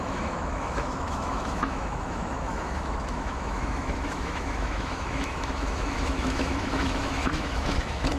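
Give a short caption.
Steady wind and road noise on the microphone of a moving bicycle, with heavy low rumble and a few small clicks.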